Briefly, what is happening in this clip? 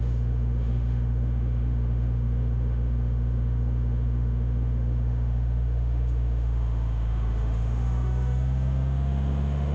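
Reform Mounty mountain tractor's diesel engine running steadily, heard from inside the cab while mowing.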